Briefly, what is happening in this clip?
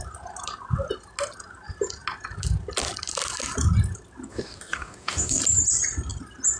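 Bicycle rolling over a cracked concrete path.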